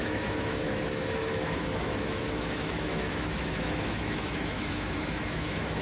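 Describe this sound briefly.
Ring doubling and twisting machine running, its spindles making a steady, even whirring hiss, with a faint hum that comes and goes.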